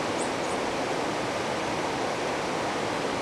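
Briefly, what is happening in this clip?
Steady rushing of a river running through rapids and over stones, an even, unbroken water noise.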